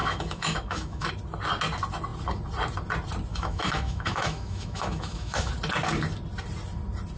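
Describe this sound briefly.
Irregular metal clinks, rattles and knocks from a roller chain being worked onto the sprocket of a mini-bike CVT by hand.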